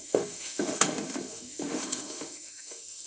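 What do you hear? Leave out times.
Wooden spoon stirring and scraping through a frying onion-and-herb masala in a pot, over a steady sizzling hiss, with a few sharper knocks of the spoon against the pot.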